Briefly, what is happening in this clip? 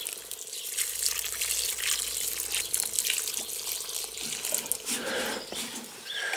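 Water pouring from a plastic watering can onto loose garden soil, a continuous splashing trickle.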